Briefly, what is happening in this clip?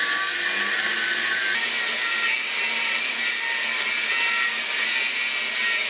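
Angle grinder with a thin cut-off disc cutting a steel bar clamped in a vise: a steady, high-pitched grinding hiss whose pitch shifts a couple of times.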